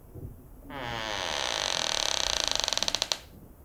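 Interior door creaking slowly open on its hinges: one long drawn-out creak starting about half a second in, breaking into a quickening stutter before it stops.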